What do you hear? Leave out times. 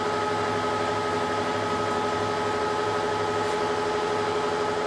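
Weiler Matador SV lathe running at 600 rpm with a steady multi-tone hum while a WNMG insert takes a light facing cut across a steel puck.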